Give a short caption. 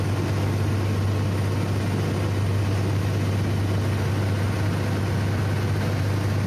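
Passenger speedboat under way at cruising speed: its engine makes a loud, steady low drone, over the hiss of the wake and spray rushing past the hull.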